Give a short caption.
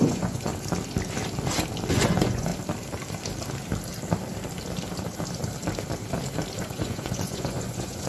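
Kesra flatbread cooking in a pan over a gas burner: a steady low hiss with faint crackling, and a few brief louder noises.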